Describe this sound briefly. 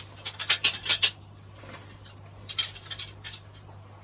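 Scattered sharp metallic clicks and taps of plumbing hand tools and fittings being handled.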